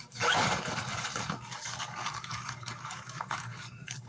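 Wires being handled and twisted together by hand close to the microphone: one loud rasp about half a second in, then light scattered clicks and scrapes.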